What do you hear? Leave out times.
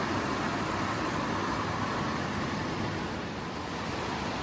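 Marx tinplate toy trains running on tubular O-gauge track: a steady rumble of metal wheels and motors on the tin rails.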